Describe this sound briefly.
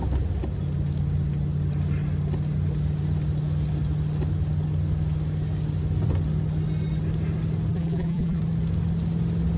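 Car engine and road noise heard from inside the moving vehicle on a wet highway.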